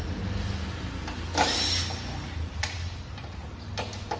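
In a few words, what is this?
impact driver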